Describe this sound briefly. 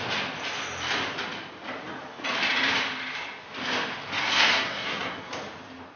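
Wooden school desks and chairs being shifted and handled on a wooden stage.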